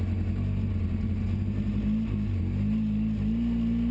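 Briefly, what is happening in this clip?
Polaris RZR 800 side-by-side's twin-cylinder engine under way, heard from inside the cab.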